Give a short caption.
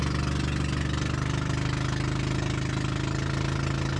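Small engine of a motorized outrigger banca boat running steadily under way, with a fast, even putter.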